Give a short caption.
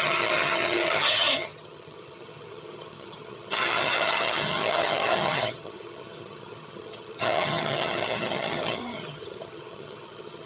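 Hand-held immersion blender pulsing in a tall plastic beaker, pureeing onion, chilli, ginger and garlic into a thick paste.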